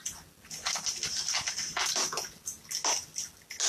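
Thin Bible pages being leafed through: a scatter of faint, short, crisp rustles and ticks while the verse is looked up.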